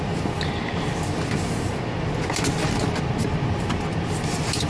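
Paper pages of a three-ring binder being turned by hand: faint rustling with a few sharp clicks, a pair about halfway through and more near the end.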